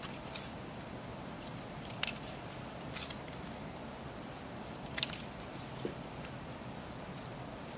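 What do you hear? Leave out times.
Small scissors snipping through a strip of paper folded in half, a handful of short, sharp cuts spread out with pauses between them, two of them in quick pairs.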